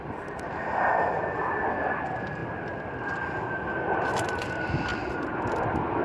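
Jet aircraft engines on a plane rolling along the runway: a steady rush of jet noise carrying a high whine that slowly falls in pitch.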